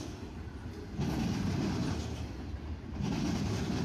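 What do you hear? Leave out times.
Freight train of covered hopper cars rolling past at close range, the steel wheels clattering on the rails.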